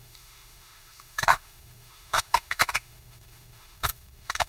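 Pages of a thick paperback textbook being turned by hand: short, papery flicks and rustles, one about one and a half seconds in, a quick run of several near the middle and a few more near the end, with quiet between.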